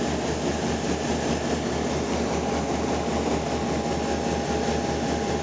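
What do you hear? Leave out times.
Cabin noise of a Dash 8-300 turboprop airliner on approach, heard beside the engine: the steady drone of the turboprop engine and its four-blade propeller, a fast low throb with a steady whine above it.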